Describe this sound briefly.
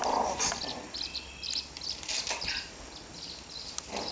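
A mother dog and her puppies play-wrestling on a concrete floor: scuffling and rubbing of fur and bodies, with many quick clicks of claws on the concrete.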